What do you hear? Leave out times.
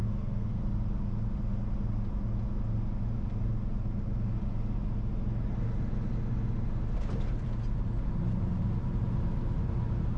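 Semi-truck's diesel engine running steadily at highway speed, a low, even hum with tyre and road noise, heard from inside the cab. A few faint clicks.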